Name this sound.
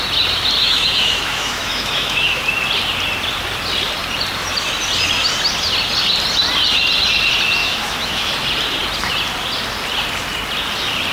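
birds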